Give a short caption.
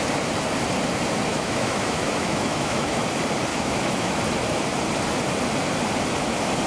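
Låtefossen, a twin waterfall in heavy flow, crashing down rock into spray.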